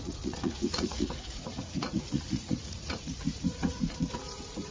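Ginger and onion frying in hot oil in a nonstick pan: a steady sizzling hiss with occasional sharp pops.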